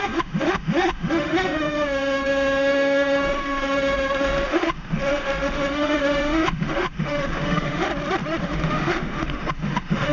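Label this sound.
RC boat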